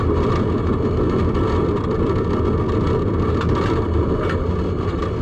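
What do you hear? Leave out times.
Tram in motion heard from inside the driver's cab: a steady rumbling running noise with a few faint clicks.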